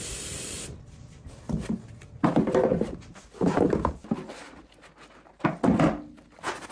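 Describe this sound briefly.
Kitchen tap running into a stainless steel sink in two long stretches while dishes are washed, with dishes knocking in between.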